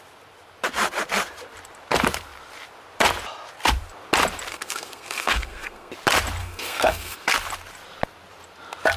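Cut log rounds of firewood knocking against each other as they are picked up and dropped onto a pile: a dozen or so sharp wooden knocks at irregular intervals.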